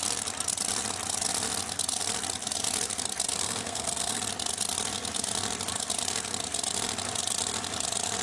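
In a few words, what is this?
drag car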